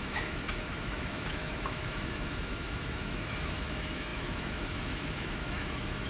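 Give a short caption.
Steady mechanical running of a high-speed defect-cutting cross-cut saw line and its outfeed belt conveyor.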